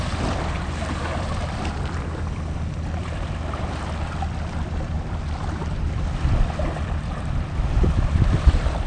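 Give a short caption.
Small waves washing up and drawing back on a sandy beach.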